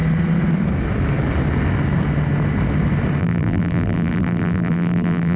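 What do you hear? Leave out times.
Sport motorcycle engine running at steady mid revs, heard from on board with road and air noise.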